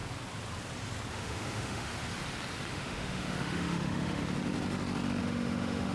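Steady hiss of rain and road traffic, with a motor vehicle's engine growing louder about halfway through and easing off near the end.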